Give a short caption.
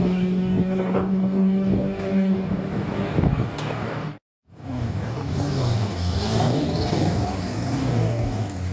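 Lamborghini Aventador V12 engines revving and running in a string of short clips.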